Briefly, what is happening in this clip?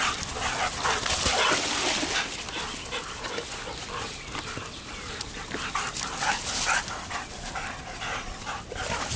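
Several German Shepherds playing, with short whines and barks among the noise of their running.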